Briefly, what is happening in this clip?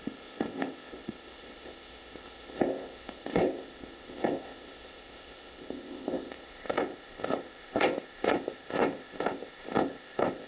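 Kitchen knife slicing and mincing garlic cloves on a plastic cutting board.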